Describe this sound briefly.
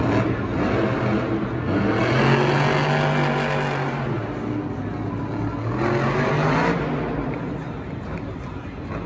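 A vehicle engine revving, its pitch rising and falling in several swells.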